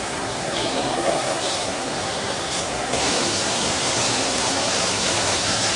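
Steady hum of a mass of agitated honeybees flying around an opened hive, heard as an even, unpitched noise.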